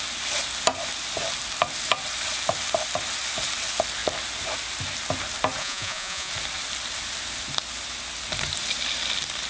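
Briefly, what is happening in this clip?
Minced garlic frying in oil in a nonstick pan.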